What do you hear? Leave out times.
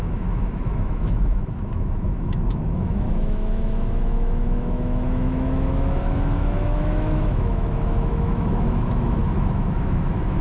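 2009 BMW 335i's twin-turbo 3.0-litre straight-six running through a straight-piped exhaust while driving.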